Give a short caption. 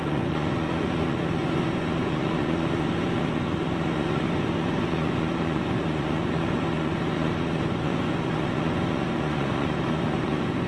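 Single-engine light aircraft's engine and propeller running steadily in flight, heard from inside the cockpit: an unchanging drone with a steady low hum.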